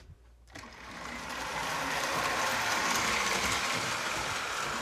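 Pre-war Lionel 1688E Torpedo toy locomotive running on its track: the whir of its electric motor and gears, with the wheels rolling on the rails. It starts up about a second in, grows louder over the next second, then runs steadily.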